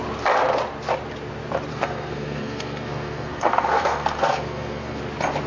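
Small metal engine parts and bolts clinking and rattling as they are handled and dropped into a small cardboard parts box, in short bursts with the longest rattle around four seconds in, over a steady low hum.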